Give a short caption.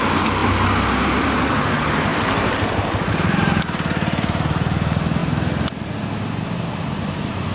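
Motor vehicle engine running on a steep hill road, its low pitch shifting.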